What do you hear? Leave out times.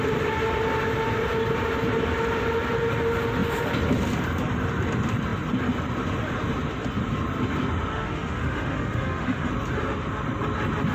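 Moscow metro train running, heard from inside the passenger car: a steady, loud rumble of the train on the rails.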